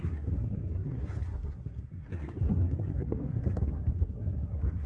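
Wind buffeting the microphone: a loud, gusting low rumble that swells and eases.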